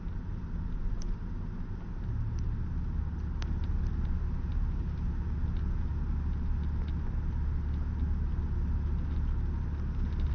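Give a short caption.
Classic car's engine and road noise heard from inside the cabin while driving: a steady low rumble that swells and eases with the throttle.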